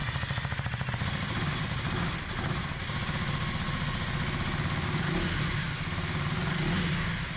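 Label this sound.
motorcycle engine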